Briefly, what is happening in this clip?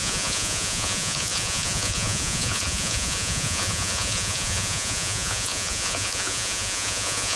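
Heavy rain falling as a steady hiss, with irregular sharp taps of drops striking close to the microphone.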